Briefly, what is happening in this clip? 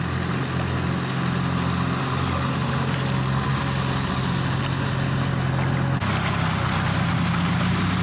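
Small diesel tractor engines running steadily under load as cage-wheeled tractors puddle a flooded rice paddy.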